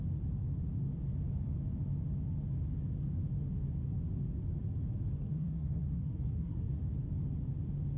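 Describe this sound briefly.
Jet airliner cabin noise during the climb after takeoff: a steady low rumble of the engines and airflow, with a constant low hum, heard from a window seat over the wing.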